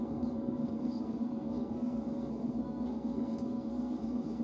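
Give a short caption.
Inside a Class 158 diesel multiple unit: a steady humming drone with several held tones from the underfloor diesel engine and transmission, over low rolling rumble, as the train runs slowly into a station.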